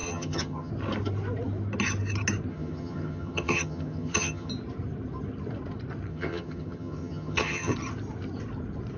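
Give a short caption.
Metal spoon clinking and scraping against a bowl during a meal: scattered sharp clinks at uneven intervals.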